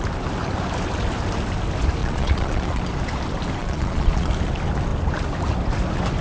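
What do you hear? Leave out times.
River water washing and lapping in a steady rushing wash, with a low drone underneath that shifts in pitch now and then.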